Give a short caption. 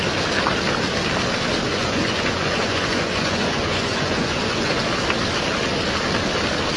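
Steady gentle rain, an even hiss with scattered individual drops ticking through it.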